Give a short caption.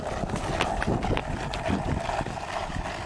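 Skateboard wheels rolling on rough asphalt.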